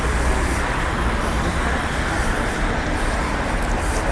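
Steady road traffic noise from cars on a busy multi-lane city avenue, a continuous rumble with no single vehicle standing out.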